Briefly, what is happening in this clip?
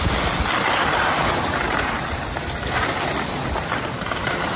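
Wind buffeting the microphone, mixed with the hiss and scrape of skis sliding on packed snow during a run down a groomed slope. The rushing noise rises and falls in waves, with a few low rumbles from gusts.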